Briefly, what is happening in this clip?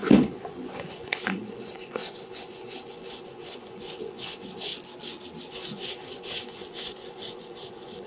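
A bristle brush scrubbing paste across a sheet in bouts of quick scratchy strokes.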